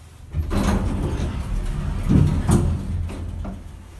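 1980s Dover elevator's sliding doors opening at the landing: a rumbling slide that starts about half a second in and runs about three seconds, with a few knocks along the way, loudest just past the middle.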